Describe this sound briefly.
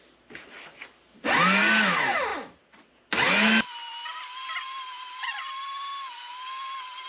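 Electric 575-watt meat grinder's motor running with a steady high whine as meat is pushed through it with the plunger, its pitch dipping briefly now and then under the load.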